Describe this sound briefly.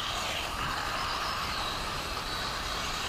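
1/8-scale electric truggies running on a dirt track, the whine of their electric motors rising and falling over a steady low rumble.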